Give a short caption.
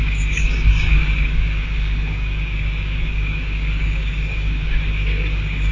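Blue tits calling.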